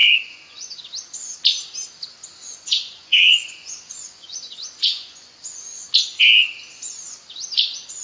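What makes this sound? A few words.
scarlet tanager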